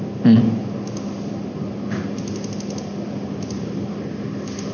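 Clicks of a computer keyboard and mouse: scattered single clicks and a quick run of about seven key or button clicks midway, with a dull thump about half a second in. A faint steady hum lies underneath.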